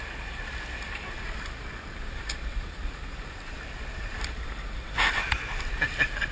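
Motor boat under way: a steady low engine rumble with wind and water noise. A short burst of louder splashing or clatter comes about five seconds in.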